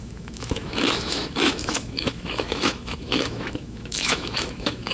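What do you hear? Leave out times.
Close-miked eating of a giant pepperoni pizza cone.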